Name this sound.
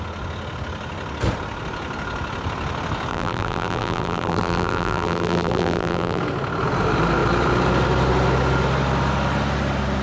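truck engine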